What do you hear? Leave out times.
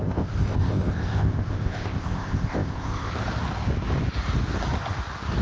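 Strong wind buffeting the microphone in loud, uneven gusts, over a steady hiss of passing car traffic.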